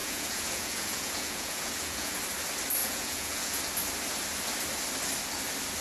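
180-degree curved plastic modular belt conveyor running, a steady even noise with one brief tick about two and a half seconds in.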